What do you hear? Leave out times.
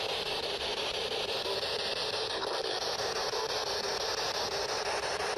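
Spirit box scanning through radio frequencies.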